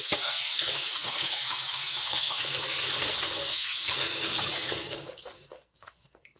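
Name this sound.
water tap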